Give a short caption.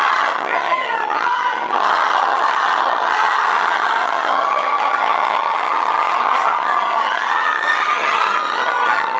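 A large crowd of young people cheering and shouting together, many voices at once with drawn-out yells and whoops, going on without a break.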